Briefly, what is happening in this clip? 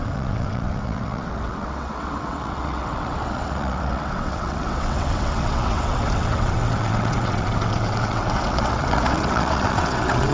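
Cars of a motorcade, among them a black limousine, driving past on a street: engines running and tyre noise.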